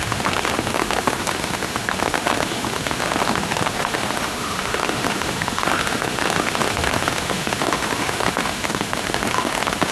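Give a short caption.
Steady, dense pattering of many tiny ticks, like rain falling on surfaces.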